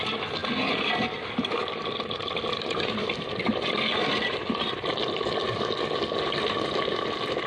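Chicken curry simmering and bubbling in a clay pot, with a metal utensil stirring through it and now and then clicking against the pot.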